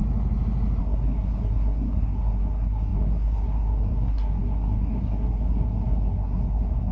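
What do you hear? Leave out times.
Chevrolet 350 cubic-inch V8 in a 1947 Chevrolet 3100 pickup running with a low rumble.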